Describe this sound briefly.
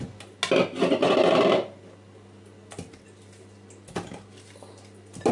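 Pieces of raw beef, smoked turkey and tripe being put by hand into a large aluminium cooking pot. Scattered knocks and clatters of meat and bowls against the pot.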